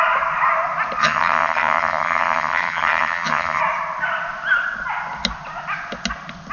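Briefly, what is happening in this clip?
A pack of deer hounds baying on a chase, many dogs' voices overlapping in a continuous chorus.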